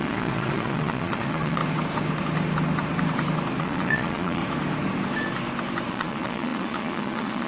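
Steady machine hum with faint, rapid ticking over it.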